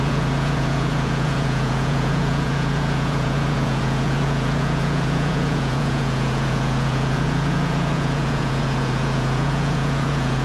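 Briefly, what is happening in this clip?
Portable band sawmill's engine running steadily under load as the band blade cuts a board from a dark cherry log.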